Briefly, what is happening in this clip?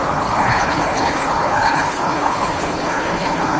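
Outdoor ambience.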